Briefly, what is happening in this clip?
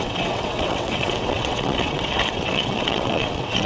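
Ride noise from a camera mounted on a moving bicycle: a steady rush with many small clicks and rattles as the bike rolls along the city bike lane, with street traffic behind it.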